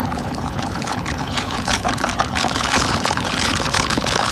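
Crushed dry ice fizzing and bubbling in soapy water inside a plastic bottle: a steady hiss dotted with many small crackles and pops, growing a little stronger about two seconds in, as the subliming carbon dioxide froths the soap.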